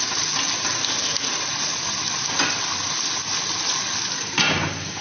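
Chicken pieces sizzling and bubbling in a pot of watery sauce, stirred at first with a silicone spatula: a steady hiss with a light knock about two and a half seconds in and a sharper one near the end.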